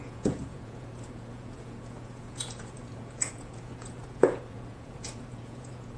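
Condiment bottles being handled over a food tray: a few short knocks and squishy clicks from a hot sauce bottle and a squeeze bottle of honey, the loudest about four seconds in, over a steady low hum.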